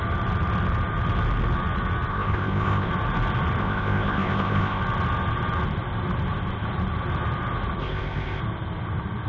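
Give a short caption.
Yamaha R15 v3's single-cylinder engine running at road speed under heavy wind noise on the microphone.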